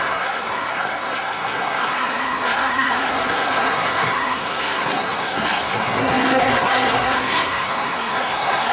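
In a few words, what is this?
wind turbine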